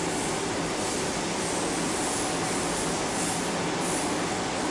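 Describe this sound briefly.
Interior running noise of a Korail class 351000 IGBT-inverter electric multiple unit under way on the Bundang Line: a loud, steady rumble of the car and its wheels on the rails, with no break or change.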